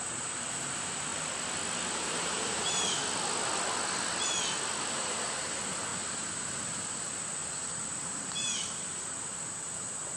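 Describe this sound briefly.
Steady high-pitched insect chorus, with about five short chirps scattered through.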